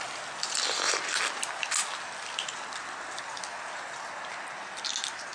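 Crawfish being eaten by hand: shells cracking and peeling and the meat bitten off. There is a cluster of sharp crackles and clicks about half a second in, then quieter, with a few more clicks near the end.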